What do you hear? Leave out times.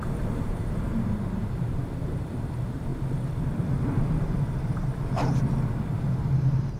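A loud, steady low rumble.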